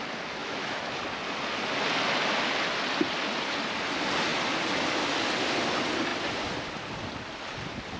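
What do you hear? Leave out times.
Water rushing and splashing past the hulls and churning in the wake of a sailing catamaran under way, mixed with wind buffeting the microphone.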